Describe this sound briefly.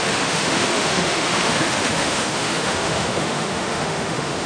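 Small sea waves washing in over sand and around granite boulders.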